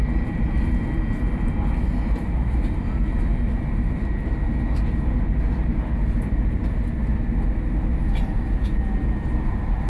inside the High-speed rail train, Sony PCM D50 + Soundman OKM II
桃園縣 (Taoyuan County), 中華民國, 12 May 2013, 18:54